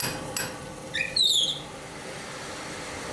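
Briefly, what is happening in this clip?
Metal lathe running steadily with a camshaft turning in its chuck.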